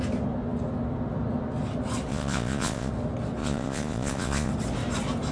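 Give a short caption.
Hacksaw cutting through a white plastic glass-block spacer at an angle, rasping back and forth.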